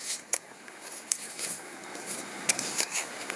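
Blue painter's tape being peeled off the roof around a freshly caulked vent and crumpled in the hand: scattered sharp crinkles and ticks.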